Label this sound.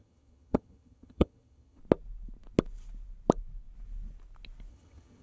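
lips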